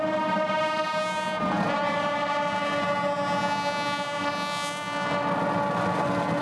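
A large marching band's brass section, trombones close by, playing long held chords, shifting to a new chord about one and a half seconds in.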